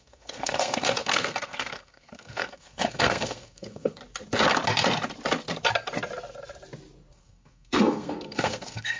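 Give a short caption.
Clear plastic blister packaging and cellophane wrap of an action figure being opened by hand.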